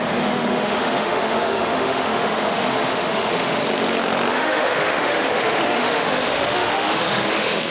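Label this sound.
mini bike engine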